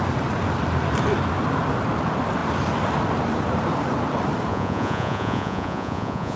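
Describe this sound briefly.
Road traffic noise.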